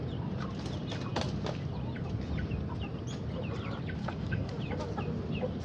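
Chickens clucking, with many short, high, falling chirps scattered throughout and a few light knocks.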